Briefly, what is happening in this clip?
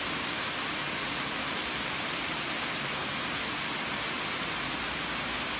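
Heavy hailstorm precipitation falling.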